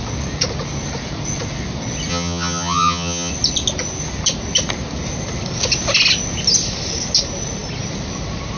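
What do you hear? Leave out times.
Baby macaque calling.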